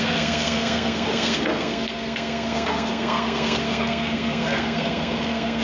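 Scattered light metal taps and clicks as a steel plate is worked into a cut-out in a steel hull and wedged with a screwdriver, with one sharper knock about two seconds in. A steady machine hum runs underneath.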